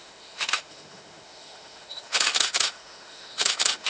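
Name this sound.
camera shutter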